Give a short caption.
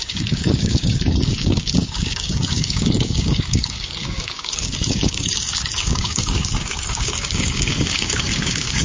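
Water trickling and sloshing in a stone fountain basin, over an uneven low rumble that rises and falls in gusts.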